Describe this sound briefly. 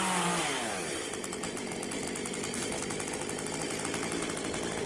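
Chainsaw cutting into a pine trunk.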